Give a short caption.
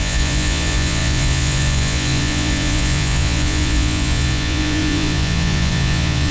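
Steady road-traffic noise carried into a concrete pedestrian underpass.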